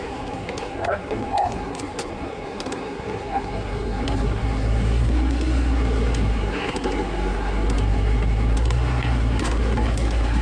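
Jeep Wrangler Sahara engine heard from inside the cabin, a low steady rumble while crawling down a steep slickrock slope. It grows louder about four seconds in, dips briefly, then rises again. Two short high squeaks come about a second in and are the loudest sounds, with faint scattered ticks throughout.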